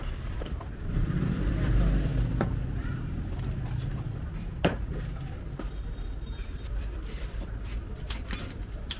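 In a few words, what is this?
street ambience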